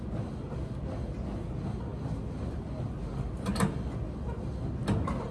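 Steady low room rumble of a gym, with two sharp knocks from a Cybex VR1 weight machine being worked, about a second and a half apart in the second half.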